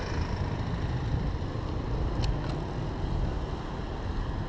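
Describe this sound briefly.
Street traffic heard from a road bike moving through city streets: motor vehicles running, over a steady low rumble of wind on the microphone.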